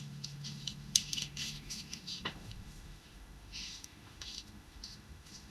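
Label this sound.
eggplant skin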